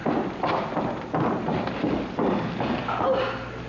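Footsteps on a stage floor: a string of irregular thuds and knocks, about three a second.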